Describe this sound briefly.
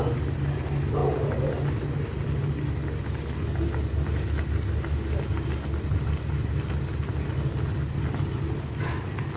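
Coconut-milk fish curry in a wok, just brought to the boil, bubbling and crackling faintly, over a steady low hum.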